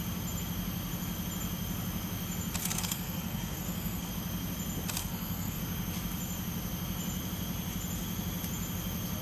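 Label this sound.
ambient hum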